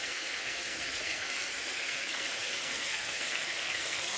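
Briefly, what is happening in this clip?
Steady rushing of flowing water from a stream, an even hiss without change.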